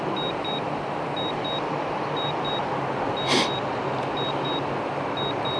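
DJI drone remote controller beeping while the drone returns to home: short high double beeps repeating about once a second over a faint hiss. A brief sharp click about three and a half seconds in.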